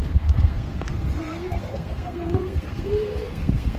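Horse walking on sand, its hoofbeats coming as dull, irregular low thuds, with faint voices of other riders.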